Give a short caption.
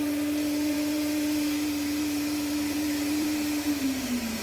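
Busellato Easy Jet 5.12-B CNC machining centre's router spindle milling a board, a steady high whine over a rush of dust extraction.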